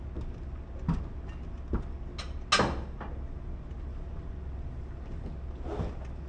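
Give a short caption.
Steady low rumble of a vessel underway, with a handful of sharp clicks and knocks.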